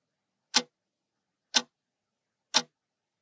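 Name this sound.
clock tick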